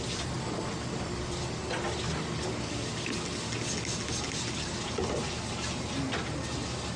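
Trigger spray bottle squirting liquid onto a cat's fur in a few short sprays, wetting the coat where the ECG electrode clips attach, with faint clicks of handling.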